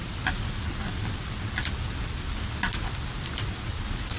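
A handful of faint, sharp clicks from a crochet hook and fingernails working yarn, spaced irregularly over near silence.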